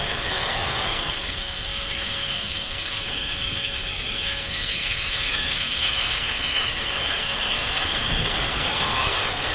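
Table saw blade ripping a length of aluminum angle lengthwise, a steady, high-pitched sound of the blade cutting through the metal.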